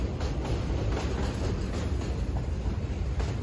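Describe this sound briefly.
R46 subway cars rolling past.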